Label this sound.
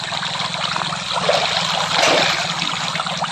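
fish splashing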